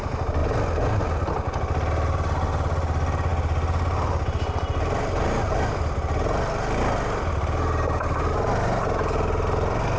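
KTM 250 Adventure's single-cylinder engine running steadily at low revs as the bike pulls away slowly with two people aboard.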